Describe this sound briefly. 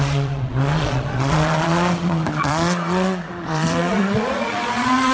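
A drift car's engine revving hard.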